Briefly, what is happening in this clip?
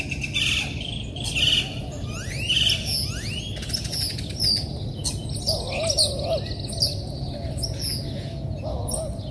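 A flock of birds feeding on the ground, great-tailed grackles among them, calling throughout: many short chirps and whistles, with buzzy rattling trills several times. A steady low rumble lies underneath.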